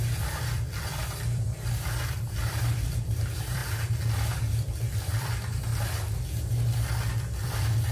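Electroacoustic sound collage played through a loudspeaker: a loud, steady low hum under a rhythmic scraping pulse, about two strokes a second. It is built from layered recordings of a turning historic laundry mangle with plastic bottles squeezed into it.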